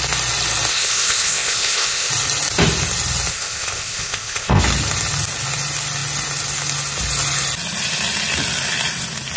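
Beef skin (kikil) pieces with anchovies and chilli sizzling in a frying pan, with two sharp knocks about two and a half and four and a half seconds in, the second louder. Near the end a spatula stirs the pan.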